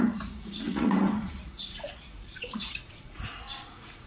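Tap water running into a pot in a stainless steel sink, loudest about a second in and dying away by about two seconds; after that, quieter splashing and handling as the filled pot is carried.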